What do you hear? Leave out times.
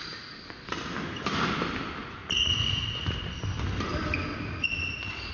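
Badminton doubles rally: several sharp racket hits on the shuttlecock at irregular spacing, mixed with high squeaks of court shoes on the hall floor.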